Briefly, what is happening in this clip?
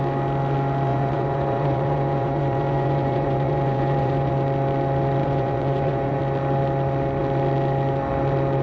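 Electric motor and propeller of an RC model airplane droning steadily in flight.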